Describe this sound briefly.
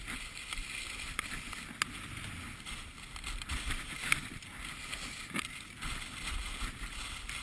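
Skis sliding and carving over packed groomed snow: a continuous scraping hiss with frequent short louder scrapes as the edges bite in turns, and wind buffeting the camera microphone as a low rumble.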